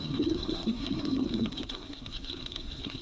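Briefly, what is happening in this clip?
Underwater sound heard through a camera's waterproof housing: muffled sloshing and bubbling water with scattered sharp clicks.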